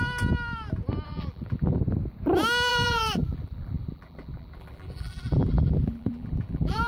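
Young lambs bleating: about four calls, one short and one longer, louder bleat about two and a half seconds in, another near the end, over a low rustling.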